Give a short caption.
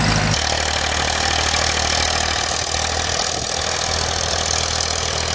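Old farm tractors on half-tracks driving through deep snow. First one tractor engine runs steadily under load, with a strong low drone.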